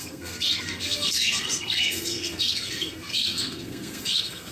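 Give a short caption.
Many caged budgerigars chirping and chattering, a dense run of short high calls.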